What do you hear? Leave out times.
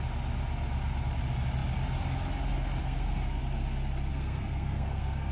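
Diesel engines of a Swaraj tractor and an excavator running, the tractor's near the microphone.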